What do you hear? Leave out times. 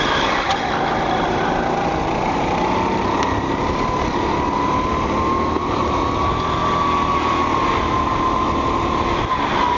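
Go-kart engine running hard at speed, heard from the driver's seat, its note drifting slowly up and down a little as the revs change through the lap.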